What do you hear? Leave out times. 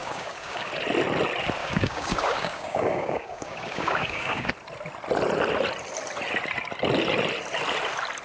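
Scuba divers breathing through their regulators, heard underwater.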